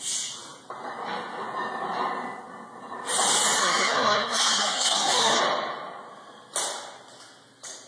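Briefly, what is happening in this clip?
A man breathing hard and forcefully while working under a heavy barbell in front squats, in hissing, gasping breaths.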